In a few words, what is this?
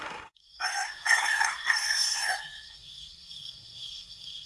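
rooster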